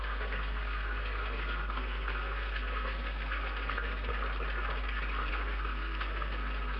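Steady, even hiss over a constant low hum, unchanging throughout: the noise floor of a night-vision security camera's built-in microphone.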